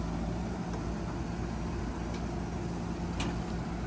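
Diesel engine of a JCB 3DX backhoe loader running steadily while the backhoe arm works, with a couple of brief sharp clicks near the end.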